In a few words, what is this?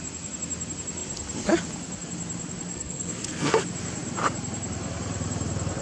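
animal call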